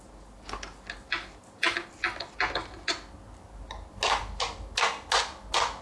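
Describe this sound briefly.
Yonanas frozen-fruit dessert maker running while its plunger pushes frozen fruit through the chute: a steady motor hum with grinding noise.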